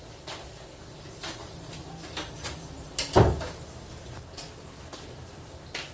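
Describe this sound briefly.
Scattered short clicks and knocks over a low steady hum.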